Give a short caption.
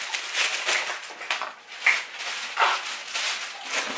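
Items being moved around in an open refrigerator.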